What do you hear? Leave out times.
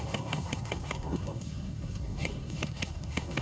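Scattered sharp clicks and snaps of airsoft guns firing across the field, some in quick runs of shots, over a steady low hum.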